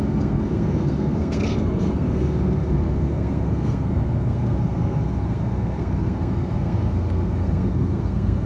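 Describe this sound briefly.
Steady low rumble of a car driving, heard from inside the cabin: engine and tyre noise.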